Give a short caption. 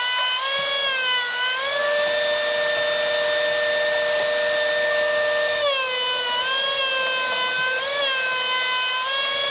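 DeWalt benchtop thickness planer running with a high whine, its pitch sagging each time a mulberry board feeds through the cutterhead and recovering between passes.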